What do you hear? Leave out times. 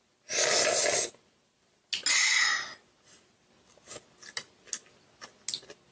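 A child slurping a long strand of cooked greens.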